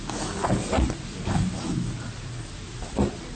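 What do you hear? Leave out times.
Embroidery needle piercing taut fabric in a hoop and thread being drawn through, heard as faint scratchy ticks and swishes, about five of them.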